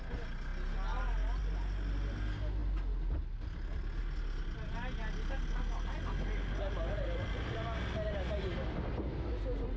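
Military truck running with a steady low rumble, heard from inside its enclosed rear cargo bed, with men's voices talking over it at times.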